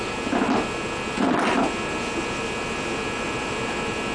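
Steady electrical mains hum with many fine steady tones. Two short noises stand out, one about half a second in and a louder one about one and a half seconds in.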